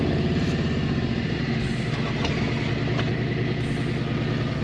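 Motorcycle engines idling steadily at a standstill, heard close up from the rider's bike.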